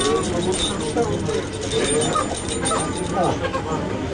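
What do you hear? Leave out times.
Indistinct voices of several people talking at once.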